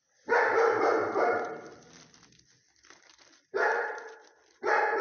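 A dog barks three times: one long bark about half a second in that fades out slowly, then two shorter barks near the end.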